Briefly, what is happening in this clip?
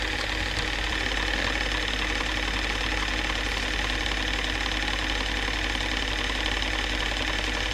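Film projector running during the film transfer: a steady mechanical whirr with a fast, even clatter from the film mechanism.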